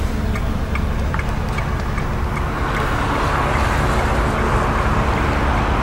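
A 2014 Brilliance H530 idling, a steady low rumble with a light, even ticking about two to three times a second. A hiss swells up about two and a half seconds in.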